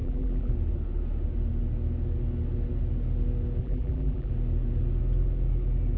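Northern Class 195 diesel multiple unit heard from inside the carriage: a steady low rumble with a constant hum from the underfloor diesel engine and running gear as the train moves alongside a platform.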